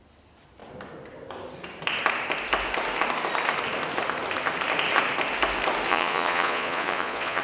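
Audience applauding, starting faintly about half a second in and swelling to full, steady clapping about one and a half seconds in.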